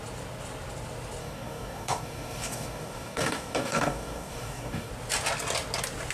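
Kitchen items handled on a countertop: a single sharp clack about one and a half seconds in, a quick cluster of clatters a second and a half later, then lighter rustling near the end.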